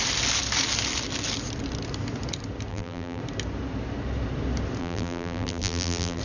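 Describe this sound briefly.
Clear plastic parts bags crinkling and rustling in the hands, with cardboard and foam packing rubbing and scraping as parts are fitted into a box. It comes in irregular bursts with short lulls.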